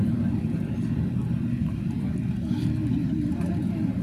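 Steady low rumble of road traffic, with faint voices murmuring in the background.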